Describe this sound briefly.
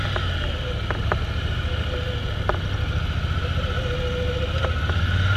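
Polaris Sportsman ATV engine running as the quad drives a rocky trail, with a steady high whine over the engine hum and scattered clicks and knocks from the ride over rock.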